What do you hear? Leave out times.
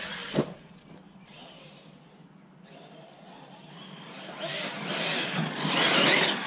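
Arrma Talion 6S brushless RC truggy driving across muddy ground.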